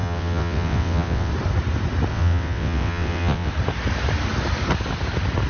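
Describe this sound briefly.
Rushing wind on the microphone over the road noise of a car driving at speed, a steady loud roar with a heavy low rumble.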